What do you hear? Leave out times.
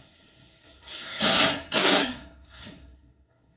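Cordless drill-driver driving screws into the side of the battery case. The motor whirs in short runs.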